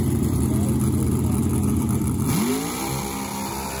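Competition Eliminator dragster's engine running loudly, then revving up with a single rising sweep in pitch about two and a half seconds in.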